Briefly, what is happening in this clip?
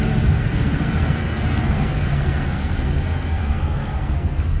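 Vehicle driving slowly, heard from inside the cab: a steady low engine and road hum.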